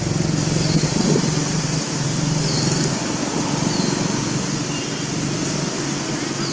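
Steady low hum, like a motor running in the distance, over a high hiss, with a few faint short chirps and a single sharp click about half a second in.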